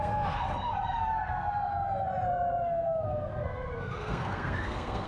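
Several riders letting out long, drawn-out whoops that slide slowly down in pitch, one rising near the end, over the continuous low rumble of the Big Thunder Mountain Railroad mine-train coaster running on its track.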